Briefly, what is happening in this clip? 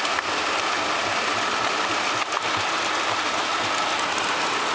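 Automatic car wash heard from inside the car: water spray hisses steadily on the windows and body.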